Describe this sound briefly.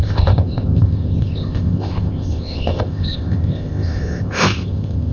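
Footsteps crunching over dry fallen leaves and grass.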